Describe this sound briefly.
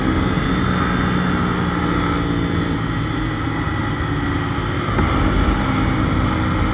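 Motorcycle engine running at road speed, heard from on board the bike. Its pitch rises and falls with the throttle.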